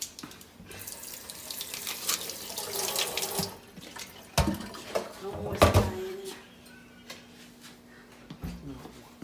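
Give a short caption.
Liquid pouring and splashing at a kitchen sink.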